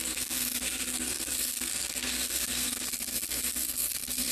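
Stick-welding arc from a 7018 electrode run uphill on a steel I-beam joint: a steady crackling sizzle with fine irregular pops.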